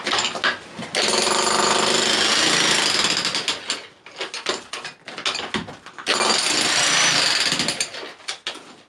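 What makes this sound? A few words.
electric breaker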